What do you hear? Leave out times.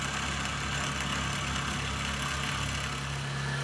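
Tormach PCNC 1100 CNC mill running.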